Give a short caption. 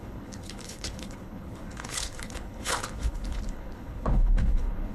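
Trading-card pack wrappers crinkling and tearing open as packs and cards are handled: a string of irregular sharp crackles.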